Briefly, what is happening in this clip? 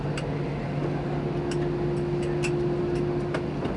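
Cabin noise of an Airbus A319 taxiing after landing.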